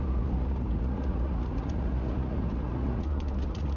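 Road and engine noise inside a moving car, a steady low rumble, with scattered drops ticking against the windshield that come much more often near the end.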